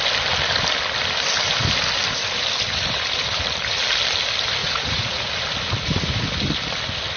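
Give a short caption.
Fish frying in hot oil in a pan.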